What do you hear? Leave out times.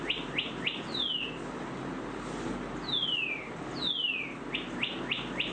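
Motion-sensor bird pen holder playing recorded birdsong through its small speaker: two falling whistles.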